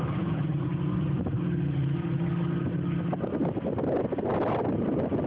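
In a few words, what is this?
jet ski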